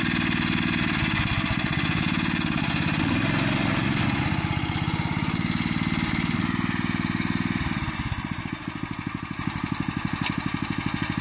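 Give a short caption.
Small petrol engine of a walk-behind motor hoe running steadily and loudly under load as its tines churn through deep mud, where the machine is bogging down.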